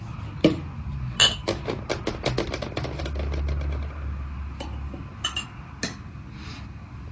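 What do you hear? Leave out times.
Kitchen utensils clinking against dishes. One sharp clink comes first.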